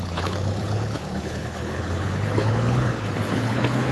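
A car engine running as the car pulls away and drives up toward the camera. Its pitch climbs as it accelerates, drops once about three seconds in, then climbs again, and it grows steadily louder.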